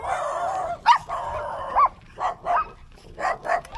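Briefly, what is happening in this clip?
A dog barking loudly: a dense run of wavering barks.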